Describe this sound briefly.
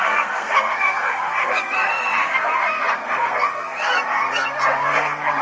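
Many sled dogs yelping and barking together in a dense, continuous chorus of excited high calls, with a faint low steady hum underneath.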